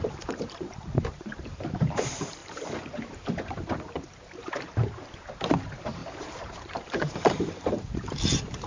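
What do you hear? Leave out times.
Wind buffeting the microphone and water slapping against the hull of a small boat on open sea, in irregular gusts and knocks.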